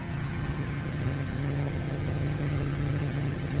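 Steady, constant-pitch machine hum with no change in speed or load.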